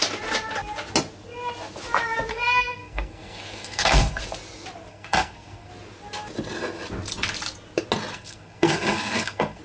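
Kitchen utensils and dishes clinking while a marinade is made: scattered clicks and knocks of a metal spoon and bowl on a counter, the loudest knock about three and a half seconds in, and a short rushing scrape near the end.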